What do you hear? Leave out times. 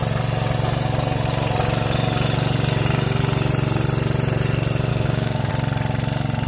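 Small engine of a green walk-behind power tiller running steadily under load as its rotary tines churn wet, muddy soil.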